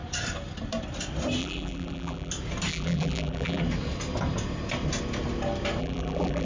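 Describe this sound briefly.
Irregular light clicks and metallic knocks as the parts of a powder-coated steel swing-chair frame are handled and fitted together, with a bolt pushed through its square tubes.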